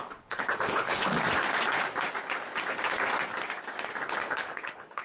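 Audience applauding in a hall: a couple of single claps, then full applause about half a second in that thins out and stops near the end.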